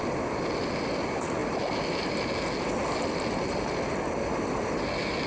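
Steady rushing of water around a boat moving along an underground river, with a sharp click about a second in.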